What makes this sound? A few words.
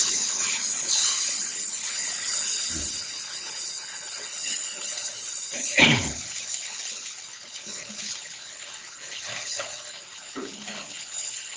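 frying pan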